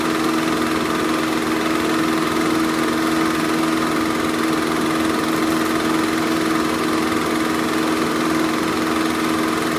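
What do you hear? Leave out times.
Chinon 2000GL dual-gauge cine film projector running a film: a steady, even mechanical hum from its motor and film mechanism.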